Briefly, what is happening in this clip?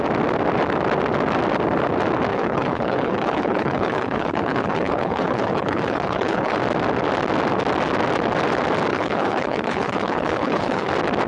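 Steady rush of wind and road noise from a fire engine (pump tender) driving at speed, with wind buffeting the microphone held at the cab window.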